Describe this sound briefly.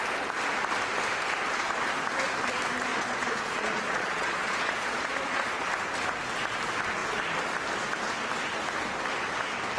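Audience applauding steadily and continuously, with a few voices mixed into the clapping.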